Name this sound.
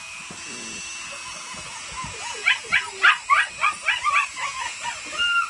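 puppy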